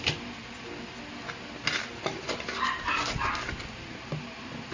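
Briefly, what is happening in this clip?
Light knocks and rustles as succulent cuttings are handled in a plastic tub, over a steady low hum.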